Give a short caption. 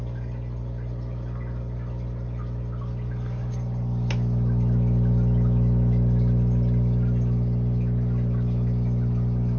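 Aquarium equipment running: a steady electric hum from the pumps with the faint trickle and bubbling of water.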